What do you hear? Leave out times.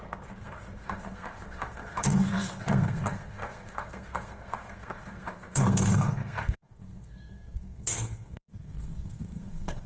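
A wire whisk beating a thick, wet banana and wheat-flour batter in a steel bowl, with quick clicks and scrapes against the bowl and two louder spells of beating.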